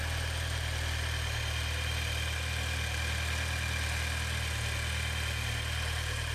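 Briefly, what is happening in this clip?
2007 Audi A4 2.0T's turbocharged four-cylinder engine idling steadily, running with a newly replaced oil pump.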